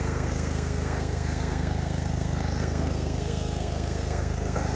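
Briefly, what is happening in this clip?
Pressure washer running steadily, its spray hissing as it hits the car's rubber-backed carpet.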